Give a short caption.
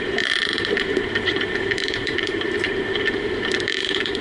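Made-up Odobenocetops creature call built from sperm whale and dolphin recordings.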